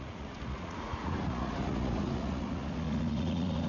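Aston Martin sports car engine passing close by under power. Its note climbs steadily and grows louder toward the end as it pulls away.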